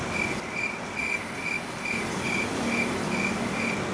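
A cricket chirping at an even pace, a little over two chirps a second, over a low steady hiss.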